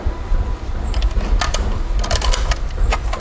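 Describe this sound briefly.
A toy box truck being handled by hand: a rapid, irregular run of plastic clicks and rattles over a steady low rumble.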